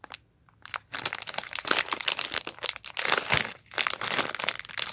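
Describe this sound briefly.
Plastic LEGO Minifigures blind bag crinkling as it is torn open and handled.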